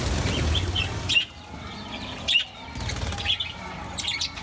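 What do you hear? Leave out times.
A flock of budgerigars chirping and warbling, many calls overlapping, with wings flapping now and then.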